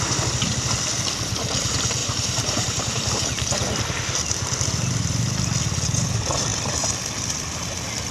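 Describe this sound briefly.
Rain-pipe irrigation hoses spraying fine jets of water over a field: a steady hiss of spray.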